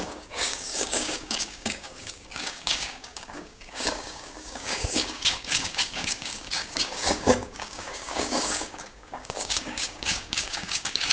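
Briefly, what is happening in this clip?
Two people eating chow mein fast with forks: forks scraping and clicking on aluminium foil plates in irregular bursts, with chewing.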